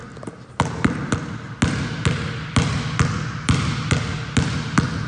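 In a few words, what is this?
basketball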